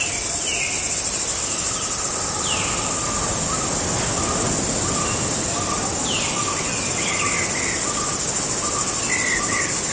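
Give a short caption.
Night jungle ambience: a steady high-pitched chorus of crickets and other insects, with scattered short bird calls.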